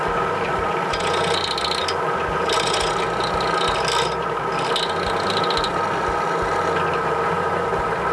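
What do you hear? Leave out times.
Drill press motor running steadily with a constant whine while its bit drills out the metal rivet holding a die-cast toy car's chassis together.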